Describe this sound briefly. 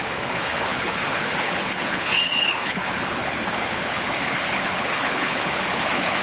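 Steady rain falling on a wooden porch deck.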